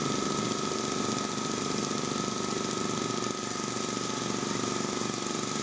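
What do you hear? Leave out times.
Sears garden tractor's engine running steadily under load as it pulls a weight-transfer sled, with a steady high whine through it.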